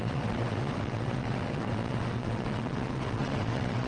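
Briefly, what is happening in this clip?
Steady low hum and hiss of workshop background noise, with no distinct events.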